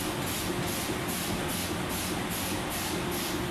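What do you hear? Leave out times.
MAN Roland 706 LV six-colour sheet-fed offset printing press running in production.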